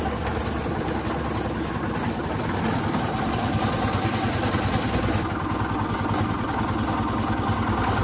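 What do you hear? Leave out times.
Portable concrete mixer running steadily, its drum turning a batch of wet concrete.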